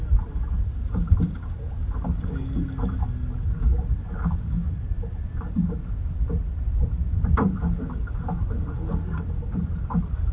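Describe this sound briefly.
A small boat drifting on a choppy sea: a steady low rumble of wind and water around the hull, with water slapping against it in scattered short knocks.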